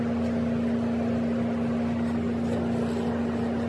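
An electric shop machine running with a steady hum and whir.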